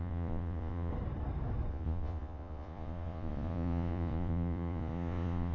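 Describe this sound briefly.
Steady low rumble of a moving vehicle's engine and road noise, with wind buffeting the microphone.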